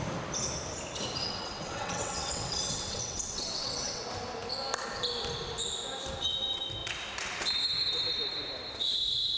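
Indoor basketball play in a reverberant sports hall: sneakers squeak sharply on the court, a ball bounces, and players and spectators talk. Near the end a loud, long, shrill signal tone sounds as play stops for a timeout.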